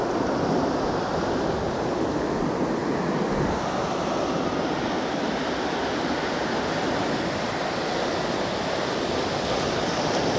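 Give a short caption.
Ocean surf washing onto a beach, with wind buffeting the microphone.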